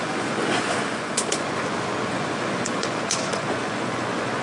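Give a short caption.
Smouldering, fire-gutted timber building crackling: about ten sharp pops at irregular intervals over a steady hiss.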